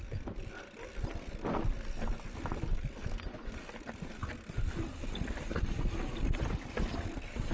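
Bicycle rattling and clattering over a rocky trail: a dense, irregular run of knocks and rattles from the frame and parts jolting on the stones.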